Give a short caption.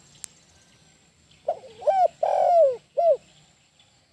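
Spotted dove cooing.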